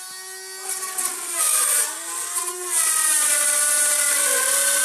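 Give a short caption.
Small corded rotary tool whining at high speed as it cuts a hole into a wall. It starts abruptly.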